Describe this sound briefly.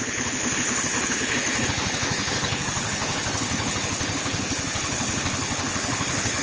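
A motor running with a fast, even pulsing.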